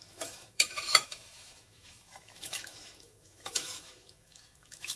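A metal spoon stirring thick mutton curry in a steel pressure-cooker pot, giving a few light scrapes and clinks against the pot, the loudest about a second in.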